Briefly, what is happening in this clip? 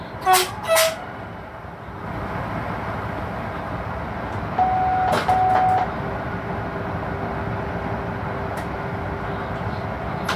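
Electric locomotive heard from inside its cab while running: a steady rumble of wheels and running gear on the rails.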